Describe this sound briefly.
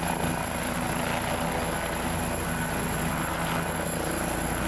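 Twin-turbine AgustaWestland AW169 air ambulance helicopter hovering low and lifting off: a steady turbine whine mixed with rotor blade noise.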